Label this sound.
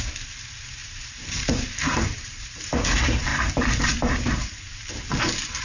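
stirring food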